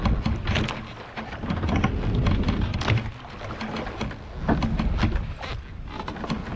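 Wind buffeting the microphone and water splashing against a small fishing boat on a choppy sea, with a low steady hum underneath and many short sharp splashes or knocks throughout.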